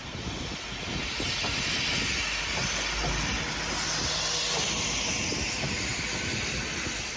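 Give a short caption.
SA137 diesel multiple unit passing close by, its engine running and its wheels clicking over the rail joints.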